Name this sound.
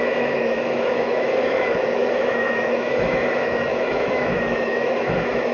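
hand mixer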